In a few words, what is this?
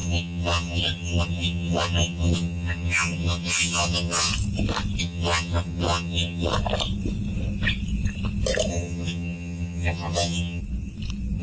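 chewing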